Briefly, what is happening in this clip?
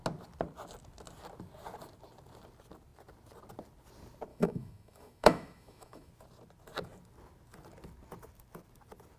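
Hands pressing, rubbing and patting a fabric-faced BedTred Ultra bed liner panel against the truck bed wall to seat it on its adhesive and hook fasteners, with scattered scraping and a few sharper knocks.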